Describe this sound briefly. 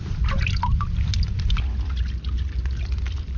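Irregular crackling, clicking and rustling of hands rummaging inside a hollow at the foot of a tree trunk.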